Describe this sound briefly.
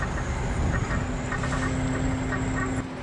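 Engine of a heavy military truck running.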